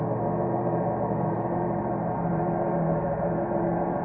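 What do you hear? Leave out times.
Gongs ringing in a sustained wash of many overlapping steady tones, with a slow pulsing beat in the low notes and no single strike standing out.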